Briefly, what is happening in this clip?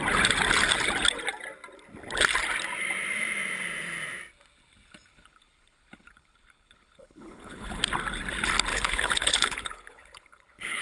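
A scuba diver's regulator breathing underwater.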